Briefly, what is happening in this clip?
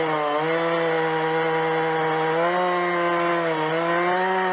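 Large two-stroke chainsaw cutting through a thick willow trunk, held at high revs.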